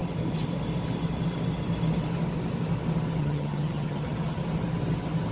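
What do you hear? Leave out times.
Steady low mechanical hum of a running room appliance.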